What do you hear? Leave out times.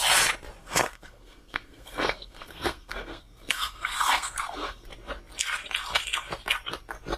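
Ice being bitten and chewed, close to the microphone: dense, irregular sharp crunches and cracks in quick succession as a pink-tinted block of ice is bitten off and ground between the teeth.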